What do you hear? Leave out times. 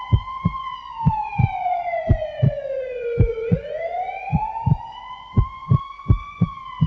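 A siren wailing, sliding slowly down in pitch, back up.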